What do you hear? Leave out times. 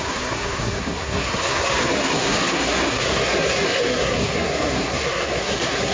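Ocean surf.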